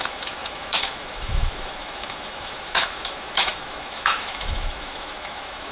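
Scattered keystrokes on a computer keyboard: a handful of sharp taps spread over the few seconds, the loudest about half a second in and between two and a half and four seconds in, with a couple of soft low thuds.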